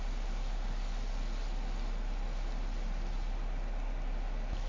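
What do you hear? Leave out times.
Stir-fry of winged beans, tempeh and anchovies sizzling steadily in a frying pan as it is stirred, over a steady low hum.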